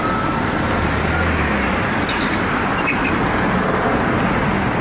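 Twin-engine jet airliner passing low overhead: a steady, broad roar of its engines that grows slightly louder.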